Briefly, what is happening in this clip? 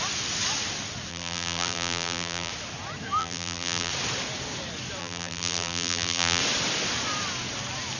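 Small surf breaking on a sandy beach.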